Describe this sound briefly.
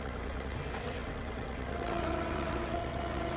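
John Deere compact tractor engine running steadily at idle.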